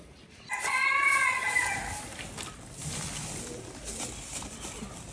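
One wavering animal call, about a second and a half long, starting about a second in; it is the loudest sound here. Under and after it comes a faint rustle of soil and straw being spread by hand.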